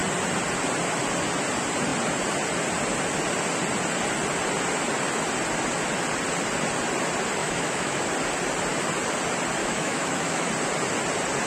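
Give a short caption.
Torrential monsoon rain pouring down, an even, unbroken hiss that holds steady without a break.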